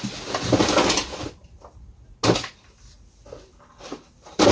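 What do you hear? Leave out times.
Rustling and handling noise with a few knocks.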